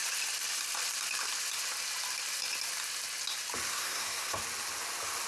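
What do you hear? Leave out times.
Finely chopped onion sizzling as it goes into hot oil in a stainless steel pan.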